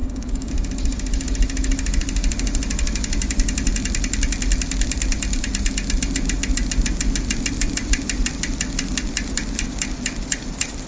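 Bicycle freewheel hub ticking as a spun wheel coasts down: rapid clicks that slow steadily and stop shortly before the end, over a low steady hum.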